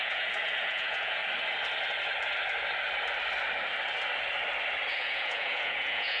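Onboard sound from HO-scale Broadway Limited Pennsylvania Railroad Centipede diesel models: a steady, tinny engine drone from their small speakers.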